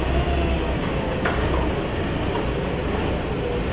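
Forklift engine running with a steady low rumble amid a noisy hum, and a single light knock about one and a half seconds in.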